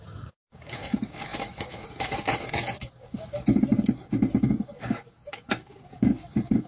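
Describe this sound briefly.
Kitchen knife cutting raw chicken breast into pieces on a cutting board: a long run of short, dull knocks of the blade through the meat onto the board, coming in irregular clusters, with a few sharper clicks.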